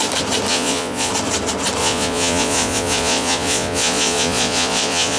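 Seeds rattling in a handheld shaker jar, shaken in quick even strokes of about five a second to sprinkle them.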